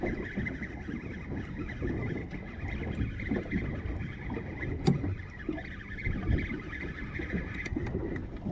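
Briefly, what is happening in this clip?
Fishing reel being wound in with a fish on the line.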